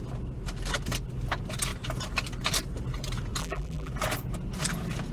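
Scattered small clicks and rustles of a hand rummaging down beside a car seat, searching for a lost ring, over the car's low steady hum.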